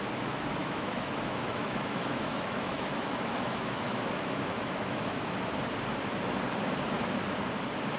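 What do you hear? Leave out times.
Steady, even hiss of background noise with no distinct knocks, clicks or voices.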